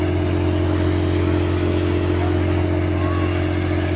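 KSR tractor-driven groundnut thresher running at working speed, a loud steady drone of the tractor engine and the spinning threshing drum and blower.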